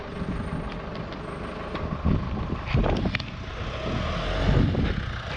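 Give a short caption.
Ice cream van's engine running as the van drives close by.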